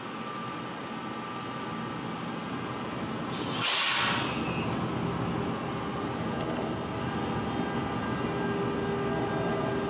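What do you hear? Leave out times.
NJ Transit electric locomotive standing with a steady mechanical hum.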